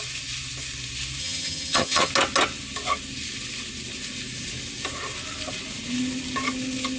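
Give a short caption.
Diced carrots and red onions sizzling in a frying pan.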